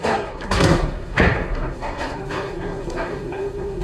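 A 1911 Otis traction elevator starting off after its lobby button is pressed: two clunks and rattles of its machinery in the first second and a half, then a steady hum as the car travels.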